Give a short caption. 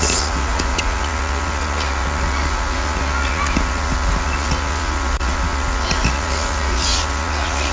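Steady low electrical hum with a stack of even overtones, with a few faint scattered clicks and taps.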